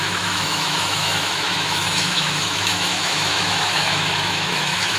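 Sticks of rice-flour dough deep-frying in hot oil in an iron kadai, a steady bubbling sizzle. The oil is fully heated, so the fresh dough bubbles hard. A low steady hum runs underneath.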